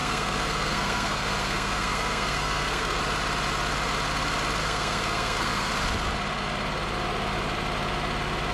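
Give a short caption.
Wood-Mizer LT35 sawmill's air-cooled gasoline engine running steadily.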